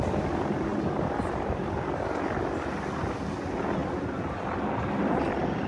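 Four US Army AH-64 Apache helicopters flying past over the water: a steady drone of rotors and turbine engines.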